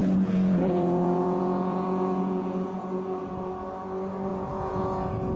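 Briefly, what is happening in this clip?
A motor vehicle passing along the road.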